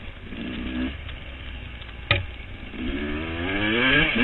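Motocross bike engine from the rider's helmet cam, quieter off the throttle at first, with a sharp click about two seconds in; then the engine is opened up and revs hard, its pitch rising and falling near the end, over a steady rush of wind.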